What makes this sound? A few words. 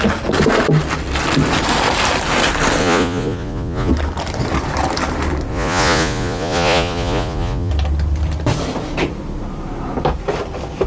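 paper wrapping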